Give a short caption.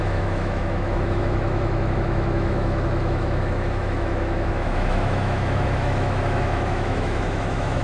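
Truck diesel engine running steadily to power the hydraulics of an Amco Veba knuckle-boom crane, with the hydraulic hum shifting in pitch as the boom is moved by remote control.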